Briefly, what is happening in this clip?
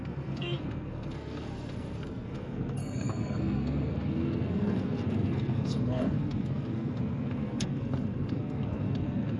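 Engine and road noise inside the cabin of a manual car being driven through a roundabout.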